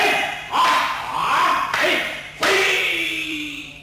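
Wooden practice swords (bokken) clacking together, with loud shouted kiai from the two swordsmen. The strikes come near the start, about a second in and again past halfway, and the last shout is long and falls in pitch.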